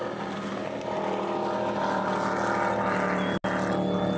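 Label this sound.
motorboat engine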